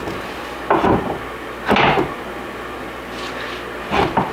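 Clunks and rattles of a surface conditioning belt being fitted onto a 2x72 belt grinder's wheels and tension arm, the grinder not running: a few short knocks, the loudest about two seconds in.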